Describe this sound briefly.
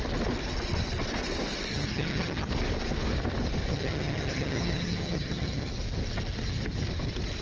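Mountain bike rattling down a rough, rocky trail: tyres drumming over rocks and roots and the bike clattering in a dense, continuous racket.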